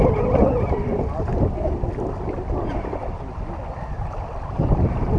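Wind buffeting the microphone over the rush of water along a racing sailboat's hull, an uneven low rumble.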